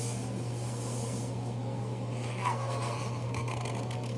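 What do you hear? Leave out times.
A black marker scratching across paper in a few drawing strokes, over a steady low hum.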